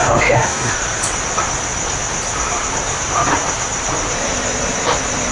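Crickets chirping in a steady, high-pitched trill, with a few faint brief murmurs now and then.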